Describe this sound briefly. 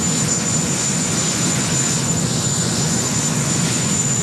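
Marine One, a Sikorsky VH-3D Sea King helicopter, with its turbine engines running on the ground: a steady, loud rush of engine and rotor noise that does not change.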